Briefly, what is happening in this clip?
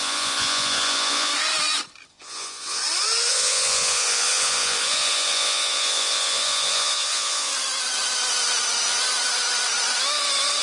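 Greenworks 80V brushless cordless chainsaw cutting through a log: a steady electric-motor whine with chain rattle, its pitch wavering slightly as it cuts.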